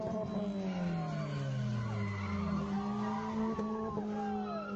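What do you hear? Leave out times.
Toyota RunX engine held at high revs while its tyres spin and squeal on tarmac in a burnout.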